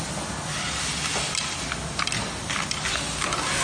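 Several light clicks and knocks of a scooter controller's wires and plastic connectors being handled against the metal stem as the controller is pulled out, over a steady low background hum.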